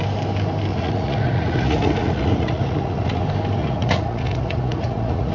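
A steady low hum of background room noise, with faint rustling and a couple of soft clicks from duct tape being smoothed by hand onto a picture frame.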